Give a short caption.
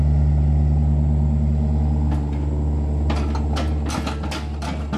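Yanmar mini excavator's diesel engine running steadily under hydraulic load, with bursts of clattering knocks as the bucket digs into and drops loose soil.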